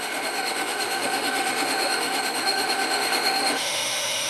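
Chinese mill-lathe combo running and turning the register of a lathe chuck back plate with an insert cutting tool: a steady machine whine over the noise of the cut, getting slightly louder. About four seconds in the sound changes abruptly and the whine shifts higher.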